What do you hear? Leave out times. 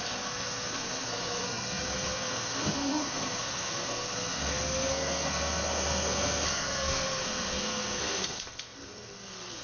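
Vacuum cleaner running steadily as its hose and brush nozzle are drawn over a dog's coat.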